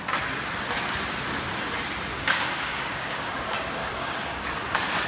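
Ice hockey play in an indoor rink: steady rink noise with three sharp hockey cracks of stick, puck or boards, the loudest about halfway through.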